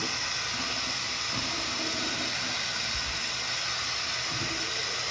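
Steady hiss of water running from a bathroom sink tap.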